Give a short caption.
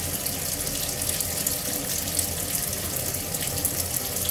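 Water pouring steadily from a Midea top-loading washing machine's inlet into its tub as the machine fills.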